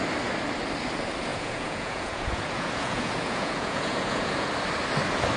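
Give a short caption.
Small sea waves washing steadily onto a stony shore.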